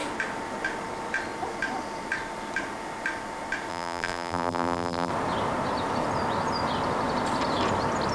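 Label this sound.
wall clock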